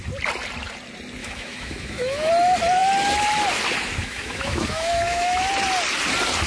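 Waves washing in on a beach, with two long, high, held cries from a voice over the surf, each rising and then holding for over a second. The first cry is the loudest sound.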